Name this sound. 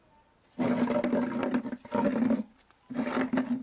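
cat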